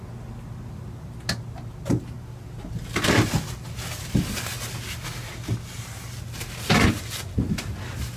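A few scattered knocks and bumps, two louder clunks about three and six and a half seconds in, over a steady low hum.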